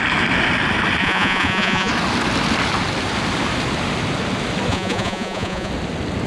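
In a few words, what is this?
rushing noise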